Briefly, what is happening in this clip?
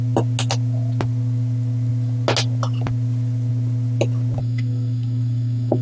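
Scattered small clicks and taps of phone parts and tools as a Samsung Galaxy Z Flip6 is put back together, over a faint steady low hum.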